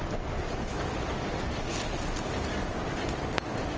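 Steady background hiss and hum of the meeting room and its microphones, with a sharp click about three and a half seconds in.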